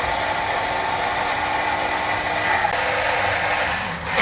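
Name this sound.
electric screwdriver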